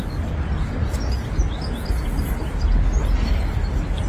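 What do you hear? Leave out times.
Outdoor park ambience: small birds chirping here and there over a steady low rumble.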